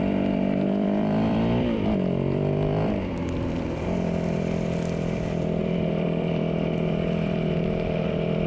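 Yamaha 450 dirt bike's single-cylinder four-stroke engine running under way. Its pitch dips and climbs back between about one and a half and three seconds in, then holds steady.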